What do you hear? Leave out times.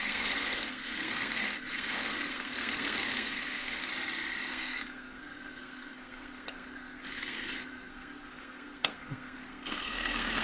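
Half-inch spindle gouge shear-scraping the base of a green casuarina bowl spinning on a wood lathe.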